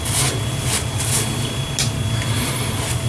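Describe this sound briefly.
A lather-loaded shaving brush being worked over a week's stubble, making soft, irregular squishy brushing strokes over a low steady hum.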